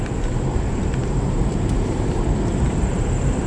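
Car driving slowly along a gravel road, heard from inside the cabin: a steady low rumble of tyres and engine.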